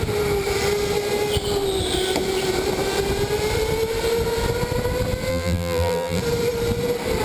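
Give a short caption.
Electric go-kart motor whining under the rush of tyres and wind.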